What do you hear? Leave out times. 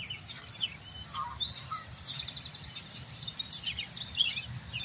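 Songbirds chirping and singing in short scattered phrases over a steady high-pitched insect drone and a rapid, even insect pulse, with a low rumble underneath.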